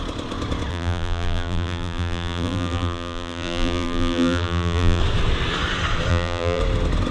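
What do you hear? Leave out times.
Enduro dirt bike engine revving up and down with the throttle over rough ground, with occasional knocks and clatter from the bike.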